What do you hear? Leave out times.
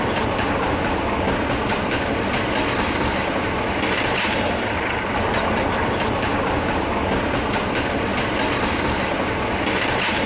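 Subway train running, heard from inside the car: a steady rumble with scattered clacks of the wheels over rail joints.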